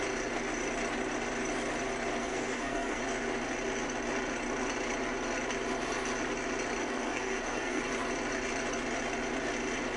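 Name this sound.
wood lathe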